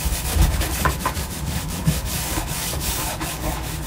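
Cloth rubbing wax into a raw wooden Christmas-tree cutout, a faint, uneven scrubbing as the bare wood is sealed before a transfer is applied.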